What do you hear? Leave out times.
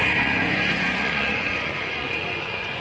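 A motor vehicle passing.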